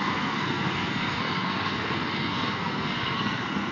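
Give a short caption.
Helicopter running on the ground: a steady, loud turbine whine over the rotor noise.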